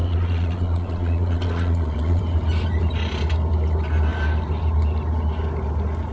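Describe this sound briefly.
Boat engines idling at low speed: a steady low rumble while a cabin cruiser turns slowly on calm water.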